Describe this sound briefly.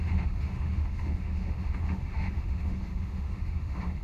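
Steady low rumble of wind and rushing water on a camera mounted on a Challenger sailing trimaran sailing close-hauled, with scattered small knocks of water against the hull.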